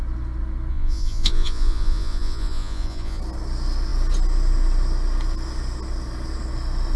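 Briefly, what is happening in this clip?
A soldering torch being lit: a sharp click.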